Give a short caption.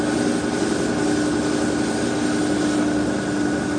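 Mr Hobby PS-290 fan-cap airbrush hissing in short, uneven spurts as the last of the surfacer primer in its colour cup is sprayed.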